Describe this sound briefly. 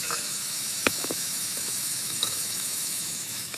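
Heavy rain falling steadily: a dense hiss with scattered sharp drips.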